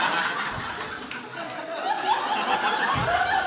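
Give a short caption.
Audience laughing.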